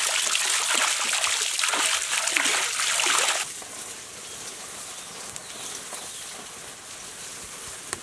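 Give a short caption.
Water gushing from a hose into a large kadai and splashing as the pan is rinsed and scrubbed by hand.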